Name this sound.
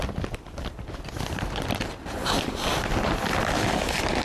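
plastic bag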